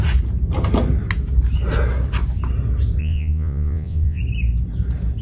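Footsteps on a tiled stone terrace over a low steady rumble of outdoor ambience, with a few short bird chirps about three and four seconds in.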